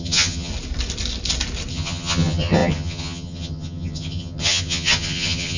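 Wrapping crinkling and tearing in short, irregular bursts as a package is worked open by hand.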